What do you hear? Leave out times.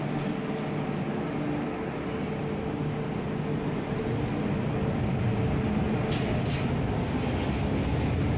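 A steady two-tone mechanical hum.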